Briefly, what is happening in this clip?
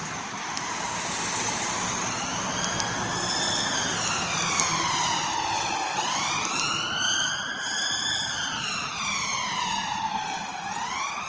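A siren wailing slowly.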